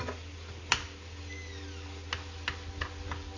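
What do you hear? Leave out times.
Metal spoon stirring and breaking up raw ground beef and onions in a non-stick frying pan, knocking and scraping against the pan in irregular sharp clicks, over a faint steady hum.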